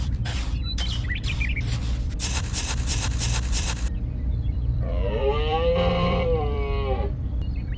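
Sand being scraped over seed rows: several short scraping strokes, then a longer, louder one about two and a half seconds in. Then a drawn-out moo-like call, about two seconds long, that rises and falls, over a low steady hum.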